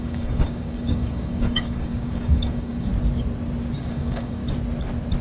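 Marker squeaking on a glass lightboard as words are written: a string of short, high squeaks and chirps in quick groups, with a pause of about a second and a half before a last few squeaks.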